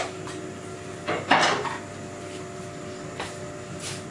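A cup tapped against the rim of an aluminium cooking pot as maize flour is shaken into it. About a second in comes a louder clatter of kitchenware, followed by a few faint knocks.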